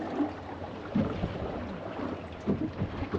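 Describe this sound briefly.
Wind on the microphone and sea noise aboard a small fishing boat, with a few knocks around the deck.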